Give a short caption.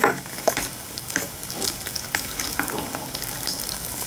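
Close-miked eating of seaweed-soup ramen: wooden chopsticks clicking against the bowls and noodles dripping and splashing in broth.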